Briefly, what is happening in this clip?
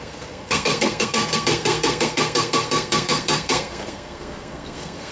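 Stand mixer kneading wholemeal bread dough in its stainless steel bowl.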